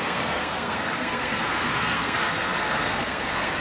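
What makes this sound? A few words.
vehicle noise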